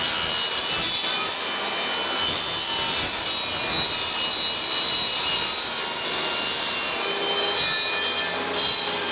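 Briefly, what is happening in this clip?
A Ridgid portable table saw cutting a curve in an engineered hardwood flooring plank.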